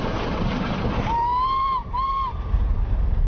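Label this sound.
steam whistle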